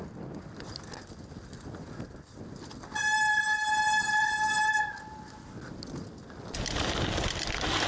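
Mountain bike brake squealing: a loud, steady squeal held at one pitch for about two seconds, starting about three seconds in. Under it runs the rumble of tyres on a dirt trail, which turns into a loud rough rattle near the end.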